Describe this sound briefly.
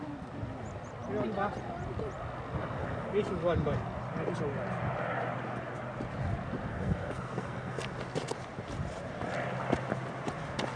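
Indistinct, murmured voices over a steady low drone, with scattered sharp clicks of handling noise.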